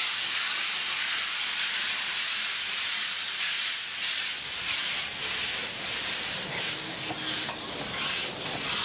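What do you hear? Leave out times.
Steam tank locomotive hissing loudly as it lets off clouds of steam while moving slowly.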